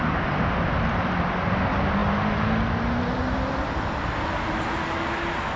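Stihl chainsaw with a 20-inch light bar and full-skip chisel chain running under load as it cuts down into a log. The engine note climbs steadily in pitch through the second half.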